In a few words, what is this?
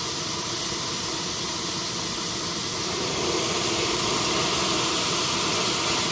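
gas turbine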